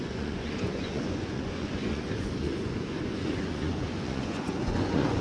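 Ocean surf washing over and breaking against rocks, with wind on the microphone: a steady rushing noise that swells slightly near the end.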